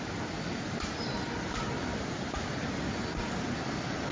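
Machete chopping into a log to split it for firewood: five sharp strikes, a little under a second apart.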